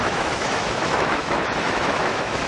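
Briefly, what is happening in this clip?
Motorcycle riding on a town road, heard through a helmet-mounted camera as a steady wind roar over the engine.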